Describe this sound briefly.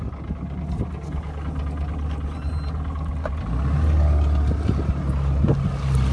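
Evinrude E-TEC 130 two-stroke outboard idling.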